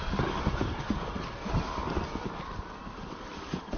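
Footfalls: a quick, uneven run of soft thuds, about three a second, over a steady background hiss.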